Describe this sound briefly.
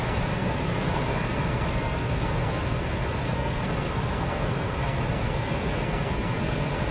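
Steady rush of air around a glider in flight, heard from inside the closed two-seat cockpit.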